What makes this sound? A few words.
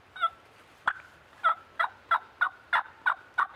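turkey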